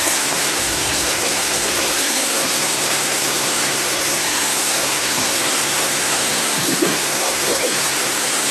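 Waterfall: a steady, loud rush of falling water, with faint voices heard briefly under it about three-quarters of the way through.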